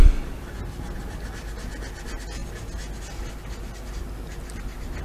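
A paintbrush stroking and dabbing on watercolour paper, faint and scratchy, after a low thump right at the start.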